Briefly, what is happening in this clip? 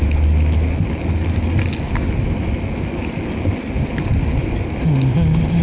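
Wind buffeting the microphone of a moving bicycle, over the rumble and small rattles of its tyres rolling across stone setts.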